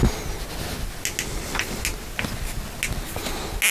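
Small screwdriver turning a locking screw inside a metal lamp holder to jam its threads: scattered light clicks and ticks, then about three and a half seconds in two short scraping rasps of metal on metal.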